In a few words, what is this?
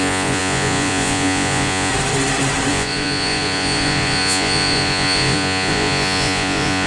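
freight train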